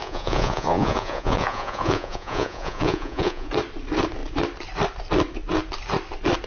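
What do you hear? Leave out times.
Ice chunks being bitten and chewed, a dense, unbroken run of sharp crunches.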